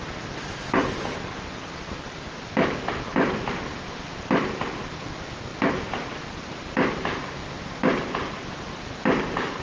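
Distant aerial fireworks bursting in the sky: about ten sharp bangs at uneven intervals of roughly a second, each trailing off in a short echo.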